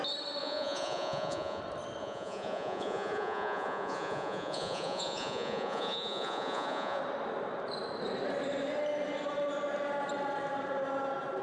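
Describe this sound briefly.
Handball match in a reverberant sports hall: the ball bouncing on the court floor, sneakers squeaking in short high bursts, and players calling out to each other.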